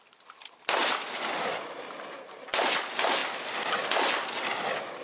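M4-style carbine firing: a loud shot about half a second in and another about two seconds later, each followed by a long rolling echo that dies away near the end.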